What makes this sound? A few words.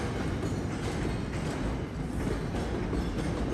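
train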